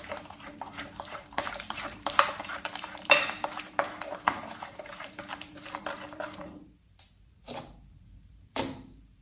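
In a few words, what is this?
slime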